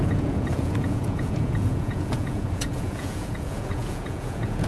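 Car driving along a road, heard from inside the cabin: a steady low rumble of engine and tyres. Over it runs a light, quick, even ticking from the turn indicator.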